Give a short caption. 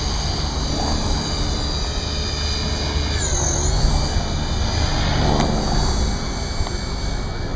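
Electric T-Rex 450 Pro RC helicopter flying overhead.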